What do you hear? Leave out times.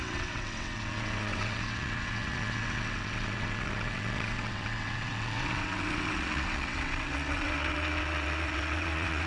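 Ducati Hypermotard 821 SP's L-twin engine on a Termignoni full race exhaust, pulling hard on track.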